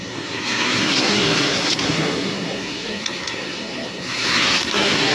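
Surf washing on the beach with wind on the microphone, swelling twice. A few sharp plastic clicks of Connect Four counters knocking into the plastic grid sound over it, the last near the end.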